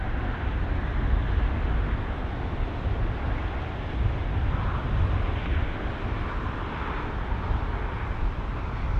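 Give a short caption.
Wind rumbling on the microphone over a steady hiss of distant road traffic.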